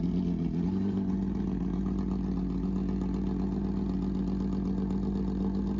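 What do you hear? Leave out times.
Porsche 911 rally car's flat-six engine idling steadily.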